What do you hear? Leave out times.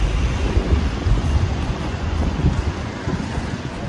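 Wind buffeting the microphone: an uneven, gusty low rumble.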